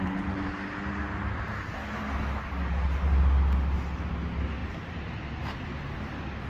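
Low engine rumble from a car, swelling about two seconds in and easing off a couple of seconds later, with a faint humming tone near the start.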